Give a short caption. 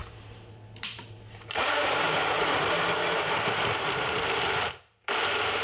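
Personal bullet blender: a few clicks and knocks as the cup is seated and locked onto the motor base.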